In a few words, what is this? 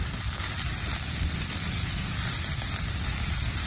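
frying food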